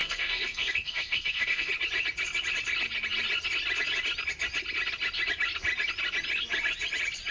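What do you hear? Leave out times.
Bird calls played as a trapping lure.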